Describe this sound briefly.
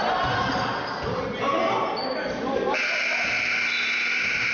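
Basketball game sounds in a large gym: players' and spectators' voices with a basketball bouncing on the court.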